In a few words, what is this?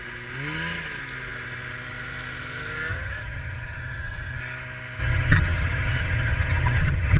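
snowmobile engine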